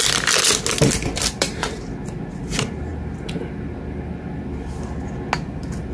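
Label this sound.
booster pack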